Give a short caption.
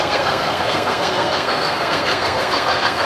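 Model passenger train rolling along its track, the wheels clicking fast and evenly over the rails.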